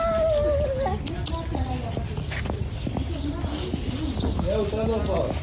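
A child's voice giving a high, drawn-out call that falls in pitch for about a second at the start, then indistinct children's chatter later on, with scattered light clicks.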